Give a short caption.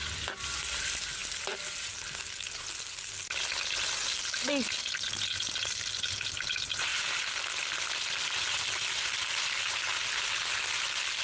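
Chopped garlic and green onion sizzling in hot oil in a steel wok, stirred with a metal ladle that scrapes and clicks against the pan.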